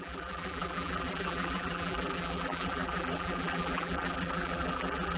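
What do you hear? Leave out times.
Steady rain with a car engine idling underneath.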